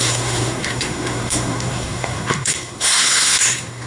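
Sharp mechanical clicks, a few spread apart, and a short whir about three seconds in that rises and then holds steady, from the gears and levers of an Olympus OM-2N 35mm film camera's mechanism.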